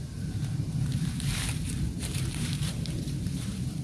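Footsteps and body movement in dry fallen leaves, a cluster of crunching and rustling about halfway through, over a low steady rumble.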